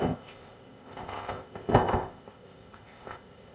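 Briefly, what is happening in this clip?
Kitchen clatter of dishes and utensils being handled, knocked and set down.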